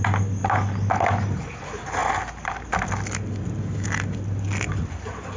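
Dry clay flakes snapping and crunching as fingers break and crumble them: a series of sharp cracks, the loudest about half a second in, then a few scattered ones.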